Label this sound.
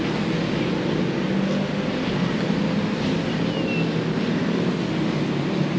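bird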